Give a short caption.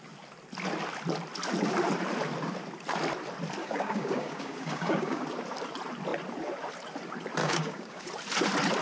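Kayak paddle strokes splashing and dribbling in calm sea water in a narrow rock gully.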